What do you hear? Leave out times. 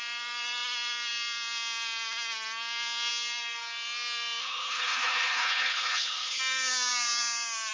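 Zenoah G260 26cc two-stroke single-cylinder engine of a radio-controlled gas boat, buzzing steadily at high revs.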